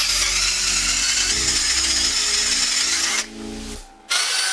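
Power drill with a spade bit boring through a pine board, running steadily. The sound drops away for about a second some three and a half seconds in, then comes back loud.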